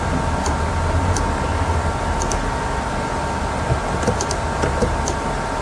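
Scattered light clicks at a computer, in small groups over a few seconds, from mouse buttons and keys. Underneath is a faint steady low hum with a thin high tone.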